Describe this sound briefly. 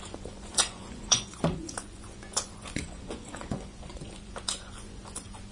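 Close-up mouth sounds of someone chewing and biting a homemade egg roll: small sharp clicks and smacks at an uneven pace, over a faint steady hum.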